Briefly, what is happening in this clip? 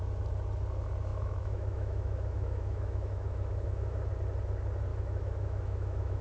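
Airliner jet engines.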